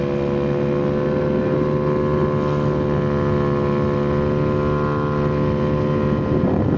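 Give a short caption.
Single-cylinder four-stroke engine of a Honda Vario 110 carburettor scooter, bored up to a 55 mm piston (about 130 cc), at full throttle in a top-speed run.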